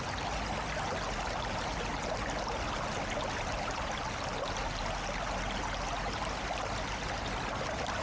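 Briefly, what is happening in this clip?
Steady rushing of flowing water, even throughout, with a brief low rumble late on.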